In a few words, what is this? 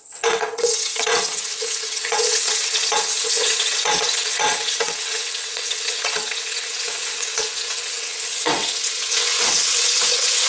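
frying onions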